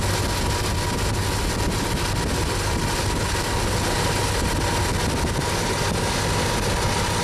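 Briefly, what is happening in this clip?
Diesel-electric freight locomotives running loud and steady at close range, with a steady high whine over the engine noise.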